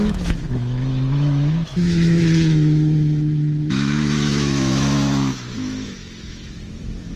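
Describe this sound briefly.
Rally car engines at full throttle during several separate passes on a dirt stage, revving hard through the gears.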